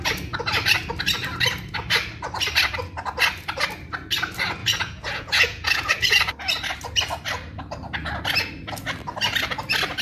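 Chukar partridge calling: fast runs of short, sharp clucking notes, several a second, with brief pauses between the runs.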